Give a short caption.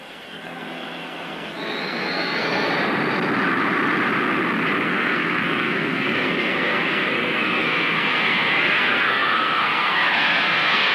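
Jet engines of the Boeing 747 carrier aircraft at takeoff power.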